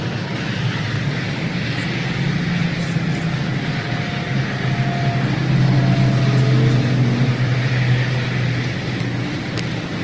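Steady low vehicle rumble with a continuous hum, a little louder around the middle.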